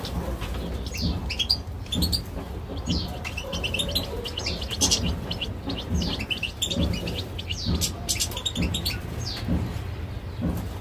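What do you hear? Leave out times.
European goldfinches chirping in an aviary.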